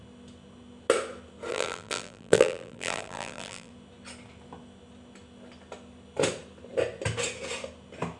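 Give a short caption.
Irregular metallic clinks and knocks as the ceiling fan's cover and motor body are shifted and turned against each other to line up the screw holes during assembly.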